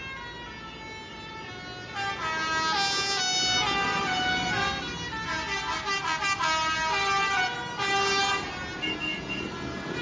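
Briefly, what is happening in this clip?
A convoy of tractors and other vehicles driving past with engines running, horns tooting again and again, and held horn notes at several different pitches.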